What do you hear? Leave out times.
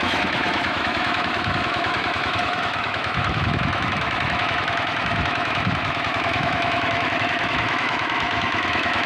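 Dongfeng single-cylinder diesel engine of a Quick Impala two-wheel hand tractor running steadily under load as the tractor harrows a flooded rice paddy.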